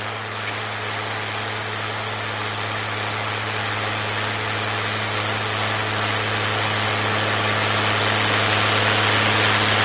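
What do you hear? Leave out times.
International Harvester 956 XL tractor's six-cylinder diesel engine running steadily while pulling a stubble cultivator through the soil.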